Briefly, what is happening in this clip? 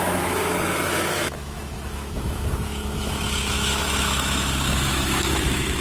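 Aerotrek light sport aircraft's Rotax 912 engine and propeller droning steadily as the plane passes low.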